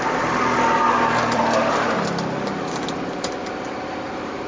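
Crinkling and sharp clicks of thin clear plastic clamshell food containers being handled and snapped shut. A passing vehicle's hum swells and fades over the first couple of seconds.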